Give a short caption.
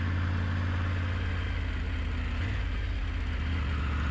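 Adventure motorcycle engine running while being ridden on the road, under steady wind and road noise.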